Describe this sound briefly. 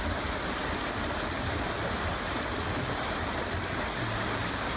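Shallow stream flowing over stones.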